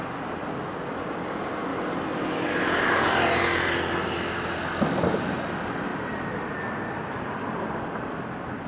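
Urban traffic ambience: a steady hiss of road noise, with a vehicle passing about three seconds in and a short knock about five seconds in.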